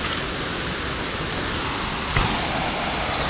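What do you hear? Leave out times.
Steady rushing wind noise on a small action camera's microphone.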